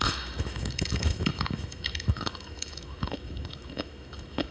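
A dry lump of multani mitti (fuller's earth clay) is bitten with one loud sharp crack, followed by crunchy chewing of the brittle clay. The crunching thins to scattered clicks after about two seconds.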